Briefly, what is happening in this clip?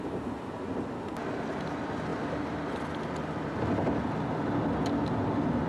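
Road and engine noise inside a car's cabin at highway speed.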